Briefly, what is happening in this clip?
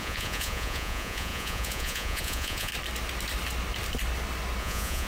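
Computer keyboard typing.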